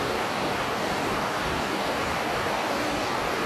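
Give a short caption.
A steady, even rushing noise with no speech in it.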